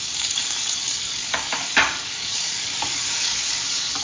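Butter sizzling as it melts in hot oil in a kadhai, a steady frying hiss. A few sharp clicks of a utensil against the pan, the loudest about two seconds in.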